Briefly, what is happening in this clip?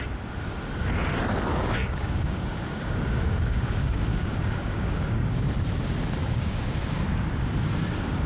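Steady rush of wind over the microphone from a wingsuit in fast flight, heaviest in the low end, with a faint high whistle that comes and goes.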